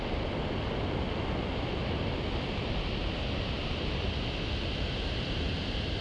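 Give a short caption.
Loud, steady rush of airflow over a camera mounted on the wing of an engineless Fox aerobatic glider in flight. It is wind noise on the microphone with a hissing edge and no engine sound.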